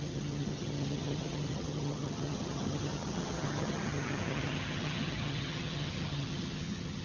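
Ocean surf on a beach with wind buffeting the microphone in a heavy, steady rumble. The hiss of the surf swells in the middle and eases off near the end.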